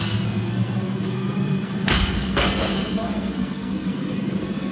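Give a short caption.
A loaded barbell with rubber bumper plates dropped onto the gym floor: sharp thuds.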